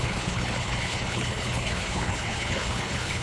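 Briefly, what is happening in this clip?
Steady low electrical hum with an even hiss, from running aquarium equipment.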